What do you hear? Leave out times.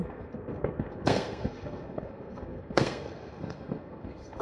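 Distant New Year's fireworks bursting.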